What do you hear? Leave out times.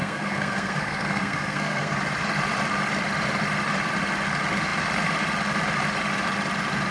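Industrial peco (picot) designing sewing machine running steadily, its needles and loopers stitching a zigzag scalloped edge; a steady machine hum.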